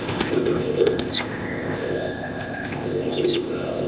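Domestic pigeons cooing: low, repeated coos, with a few faint higher chirps.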